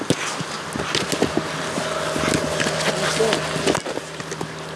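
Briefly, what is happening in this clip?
Football kicks on a grass pitch.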